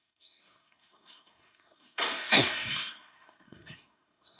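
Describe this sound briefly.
Long-tailed macaques calling.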